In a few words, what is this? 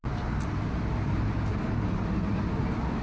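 outdoor ambience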